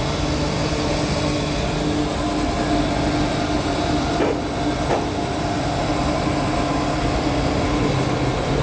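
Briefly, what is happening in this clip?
Horizontal foam splitting machine running steadily while it splits polyethylene (PE) foam sheet, its electric motor and feed rollers giving a constant hum with a steady low tone. A few light knocks break in now and then.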